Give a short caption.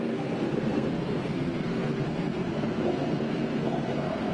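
Many superbike engines running together as the pack pulls away from the grid: a steady, dense engine drone.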